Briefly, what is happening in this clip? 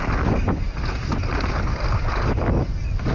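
Wind rushing over an action camera's microphone as a Propain Tyee mountain bike runs fast down a dirt singletrack, with the tyres rolling on the dirt; a steady, loud rumbling noise with brief dips.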